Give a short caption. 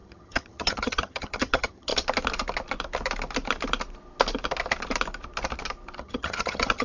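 Typing on a modded Realforce 87u keyboard with 55 g Topre electro-capacitive switches, Novatouch sliders and PBT keycaps: a fast, steady stream of keystrokes.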